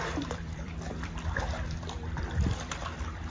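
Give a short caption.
Pool water sloshing and splashing as a person wades and sweeps her arms through it, in many small irregular splashes, over a steady low hum.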